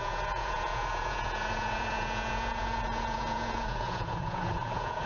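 Two-stroke racing kart engine running hard at full throttle, holding a steady high pitch.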